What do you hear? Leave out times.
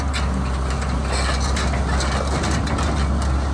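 Hitachi EX200LC-5 crawler excavator's diesel engine running steadily under hydraulic load as the boom, arm and bucket are worked, with a few short knocks from the machine.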